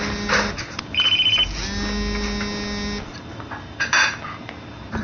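Mobile phone ringing: a vibrating buzz in pulses about a second long, with short high ringtone beeps between them, plus a brief handling sound about four seconds in.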